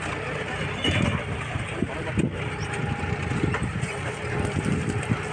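42 hp tractor's diesel engine running steadily under load while pulling a plough through dry soil, with irregular crunching and knocking from the soil and clods being turned.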